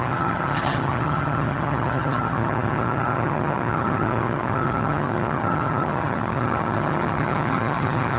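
A vehicle's reversing alarm beeping faintly at one steady pitch, a little faster than one beep a second, over a steady low engine rumble.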